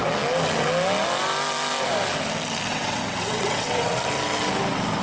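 Demolition derby cars' engines revving on the track, several pitches rising and falling over one another, the biggest rev swelling and dropping about a second in, over a constant wash of noise.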